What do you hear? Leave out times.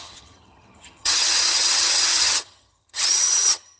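Power drill boring into a wooden scythe handle in three short runs.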